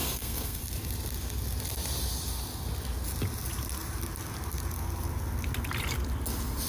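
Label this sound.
hiss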